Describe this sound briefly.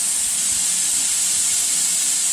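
Steam locomotive standing still, letting off a steady hiss of escaping steam.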